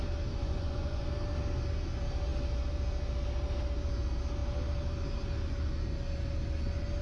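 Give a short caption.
A steady, loud low machine drone throughout.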